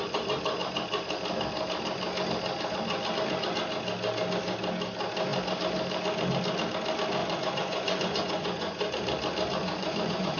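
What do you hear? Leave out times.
Belt-driven overlock (interlock) sewing machine running fast and steady, overcasting the raw edge of a handkerchief with a rapid, even clatter.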